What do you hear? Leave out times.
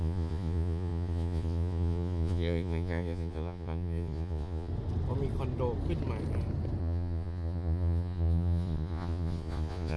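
Steady low drone of a vehicle's engine and tyres on the road, heard from inside the cabin while driving.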